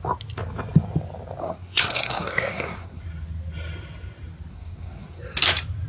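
Sharp plastic clicks and knocks of a LEGO Technic model's parts being handled as its bonnet is worked shut, the loudest about one and a half seconds in and another about five and a half seconds in, with lighter ticks between over a faint low hum.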